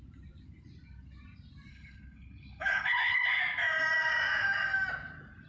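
A rooster crowing: one loud call starting about three seconds in and lasting about two and a half seconds. Before it come a few faint clucks and chirps from the flock, over a steady low rumble.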